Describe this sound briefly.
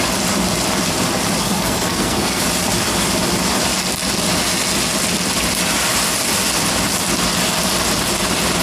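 Onions, tomatoes, green chillies and okra sizzling steadily in oil in a nonstick kadai as they are stirred with a silicone spatula, with faint occasional scrapes.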